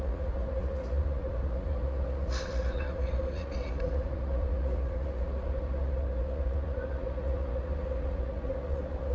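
Steady running noise of a train in motion heard from inside the coach: a deep rumble of wheels on rails with a constant hum, and a brief sharper metallic rattle about two and a half seconds in.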